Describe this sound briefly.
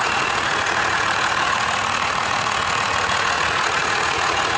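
5.9-litre Cummins 12-valve inline-six turbo diesel idling steadily, heard close with the hood open.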